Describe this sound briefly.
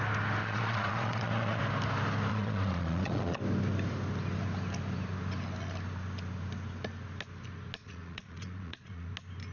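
A meat cleaver chopping through paddlefish flesh and bone onto a wooden cutting board.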